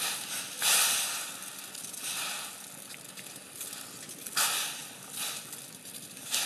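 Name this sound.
water splash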